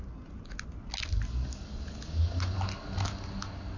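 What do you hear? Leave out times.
Eurasian tree sparrows pecking and cracking seeds close to the microphone: a quick, irregular run of sharp clicks and crunches.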